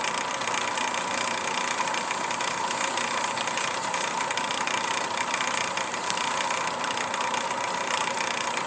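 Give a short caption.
A steady machine hum with a constant pitched note, unchanging in level.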